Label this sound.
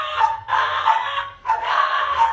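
dog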